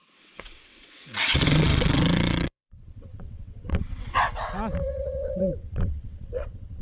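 A Royal Enfield Himalayan's single-cylinder engine runs loudly for about a second, cuts off sharply, then runs on steadily as the bike rides along. Over the engine a dog barks several times between about four and seven seconds in, one bark drawn out into a longer whine.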